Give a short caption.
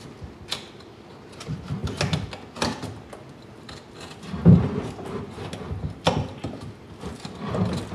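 Irregular knocks, clicks and soft thuds as a boiled skull is handled and turned in a plastic utility sink, its bone bumping the tub while cooked tissue is pulled off by hand.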